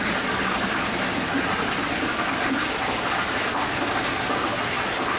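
Hot-spring water running steadily into an open-air rock bath.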